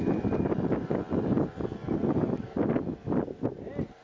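Wind buffeting the microphone: a loud, gusty low rumble that rises and falls unevenly.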